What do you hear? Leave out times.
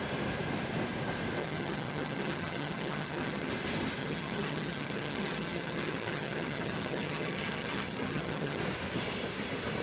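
Long freight train of open gondola wagons rolling past close by, its wheels clattering steadily over the rail joints.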